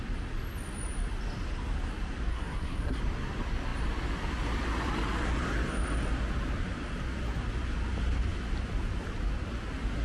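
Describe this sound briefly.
Street traffic noise: a steady hum of cars on a town road.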